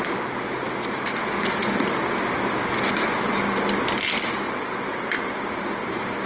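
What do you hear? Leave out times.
Steady background hiss, with scattered clicks, scrapes and crackles of a cardboard parcel being slit open with a box cutter and its bubble wrap handled.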